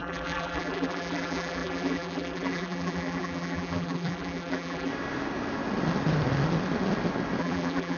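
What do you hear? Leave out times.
Electric motor and propeller of a Firstar 2000 V2 FPV glider running as a steady whine at climbing power, heard through the plane's on-board camera with wind rushing over the microphone.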